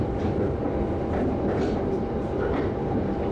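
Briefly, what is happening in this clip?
Diesel train heard from inside the passenger car while it runs at a steady speed: even running noise with a steady whine, and faint clicks of the wheels over rail joints now and then.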